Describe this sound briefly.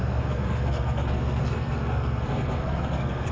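A boat's engine running steadily with a low drone, heard from on board while under way.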